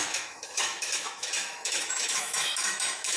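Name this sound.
metal clatter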